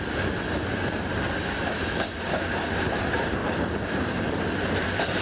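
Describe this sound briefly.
Passenger train running along the line, heard from on board: the wheels clatter over the rail joints above a steady rumble and a constant high tone.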